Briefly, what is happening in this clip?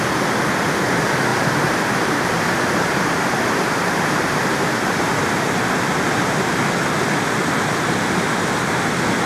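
Waterfall running after rain: water falling over a rock ledge more than 30 ft high and splashing onto rocks and into a pool below, a steady, loud rush of water.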